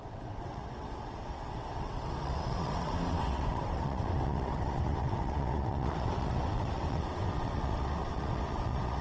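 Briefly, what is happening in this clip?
BMW M2 Competition's twin-turbo straight-six driving on a wet road, heard from a camera mounted outside the car: a steady rush of wind and road noise with the engine underneath.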